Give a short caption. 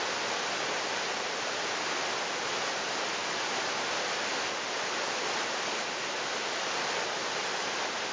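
Joren Falls waterfall plunging into its pool: a loud, steady, even rush of falling water.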